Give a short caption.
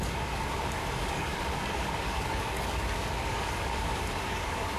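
Boeing 777 rolling down the runway after touchdown, heard from inside the cockpit: a steady low rumble from the airframe and landing gear on the runway, with a faint steady high hum and a few light clicks on top.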